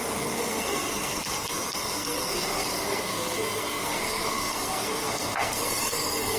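Steady background hiss with a few faint ticks and one sharper click about five and a half seconds in: the small handling noises of wire being wound by hand around a model tree's trunk blank.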